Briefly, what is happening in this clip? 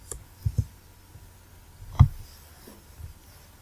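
Computer mouse and desk handling noise.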